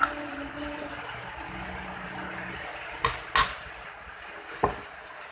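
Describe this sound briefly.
Scattered sharp metal clinks and taps of hand tools and parts on the opened crankcase and clutch of a two-stroke Yamaha V80 engine being taken apart.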